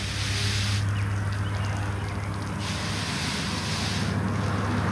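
Garden watering can sprinkling diluted muriatic acid onto concrete: a spattering hiss that fades about a second in, comes back near the middle and fades again, over a steady low hum.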